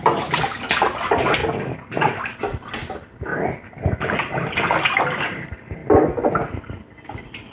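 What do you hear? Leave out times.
A baby splashing bathwater with its hands in a stainless steel kitchen sink.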